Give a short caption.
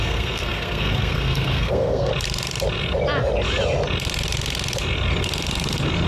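Remote-control toy excavator's small electric motors and gears whirring steadily as its arm lowers and the bucket works into sand.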